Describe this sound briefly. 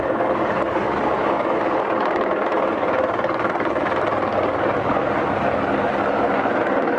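Light helicopter hovering low overhead with a load slung on a long line.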